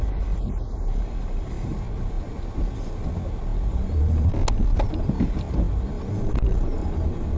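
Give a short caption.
Low rumble of a car's engine and tyre noise heard from inside the moving car through a dashcam microphone.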